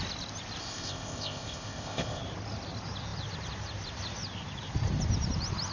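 Small birds singing in short high chirps over a steady low rumble on the microphone, with a sharp knock just after the start and a louder low rumble near the end.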